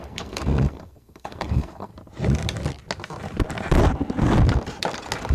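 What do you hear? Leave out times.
Clear plastic toy packaging crinkling and rustling in irregular bursts as it is pulled and cut open with scissors, with a few thunks as the plastic doll case is handled.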